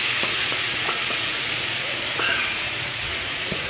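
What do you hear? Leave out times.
Grated khoya (mawa) sizzling as it is scraped into a hot, dry kadai.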